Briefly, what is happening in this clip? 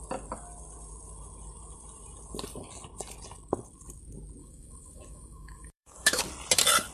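A steady sizzle from a wok stir-fry.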